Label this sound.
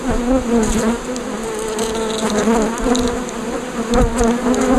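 bee swarm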